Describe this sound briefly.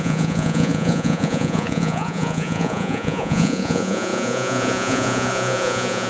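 Portable fire pump's engine running steadily at high revs.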